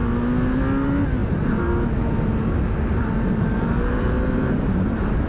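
Superbike engine on its stock exhaust, pulling under acceleration. Its note rises for about a second, breaks at a gear change, then holds at a steadier pitch. Heavy wind noise on the microphone.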